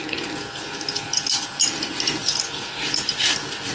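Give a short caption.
Bangles clinking faintly on the wrists as hands pinch shut and pat flat a stuffed ball of paratha dough.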